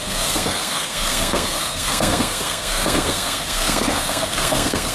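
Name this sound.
ski ergometer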